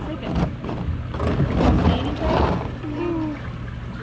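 Water running in a gem-mining sluice, with splashing and short clicks as a sifting screen of dirt and stones is shaken in it.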